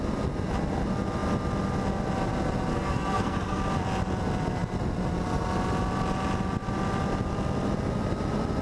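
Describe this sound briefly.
Motorcycle engine running at speed on the road, with steady wind noise on the helmet- or bike-mounted camera's microphone. The engine note climbs slowly and drops back several times.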